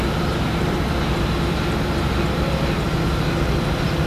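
Steady low drone of a destroyer's running machinery alongside the pier, with a few faint steady tones above the rumble.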